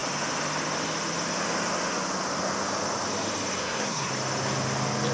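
An Airbus A380-861's four Engine Alliance GP7270 turbofans at takeoff thrust during the takeoff roll: a steady distant jet roar with a high hiss above it. A low tone in the roar steps down in pitch about three and a half seconds in.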